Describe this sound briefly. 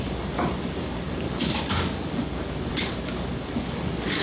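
A handful of light knocks and taps.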